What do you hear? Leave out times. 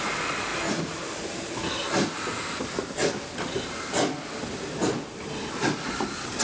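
Steam locomotive hauling a goods train.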